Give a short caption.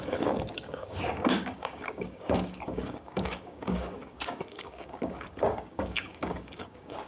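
Close-up eating sounds of a person chewing and biting a meal of mutton curry with rice and roti, with irregular wet mouth clicks and smacks and an occasional crunch.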